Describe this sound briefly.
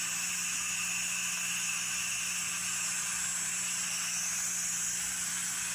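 Dental suction hissing steadily as it draws blood and saliva from the mouth at fresh tooth-extraction sites, over a steady low hum.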